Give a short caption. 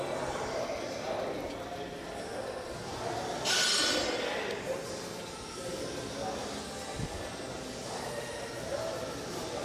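A person's voice throughout, with a few low thuds and some light clinks.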